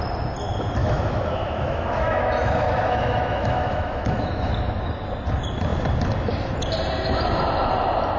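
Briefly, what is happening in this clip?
Basketball game on an indoor hardwood court: the ball bouncing, with a few sharper thuds, sneaker squeaks and shuffling footsteps over a steady hall rumble, in a large gym.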